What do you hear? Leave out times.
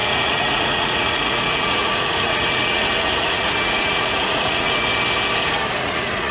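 Metal lathe running under power while turning a Morse taper, with a steady whine over machine noise.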